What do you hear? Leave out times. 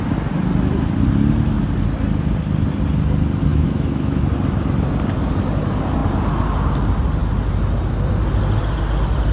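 Toyota Celsior's 4.3-litre V8 idling steadily through an aftermarket Ganador exhaust.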